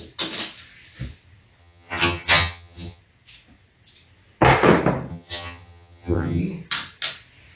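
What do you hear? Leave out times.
Craps dice knocked along and thrown down a felt craps table, clattering against the rails, with a few sharp clicks and knocks.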